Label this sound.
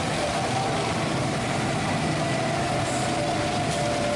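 go-kart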